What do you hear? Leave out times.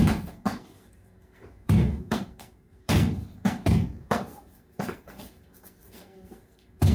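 A small ball thrown against a wall and hard floor, bouncing and being caught.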